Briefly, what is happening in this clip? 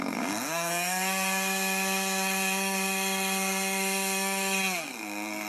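Webra Silverline .61 two-stroke glow engine, ringed and cross-flow scavenged, swinging an 11x7 propeller. It idles.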